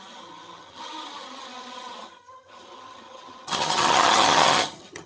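Makita 18V cordless drill running with a steady motor whine as it bores a small pilot hole into a block of wood. About three and a half seconds in comes a much louder, rougher stretch of drilling lasting just over a second.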